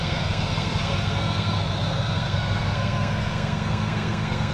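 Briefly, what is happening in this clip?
Off-road 4x4's engine running steadily at an even pitch while the vehicle works through deep mud, with a faint high whine above it.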